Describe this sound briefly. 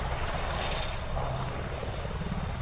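AgustaWestland AW101 Merlin helicopter hovering low.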